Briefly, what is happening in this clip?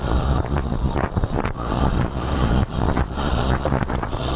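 Wind buffeting a microphone over a steady low rumble of a motorcycle and road traffic while riding.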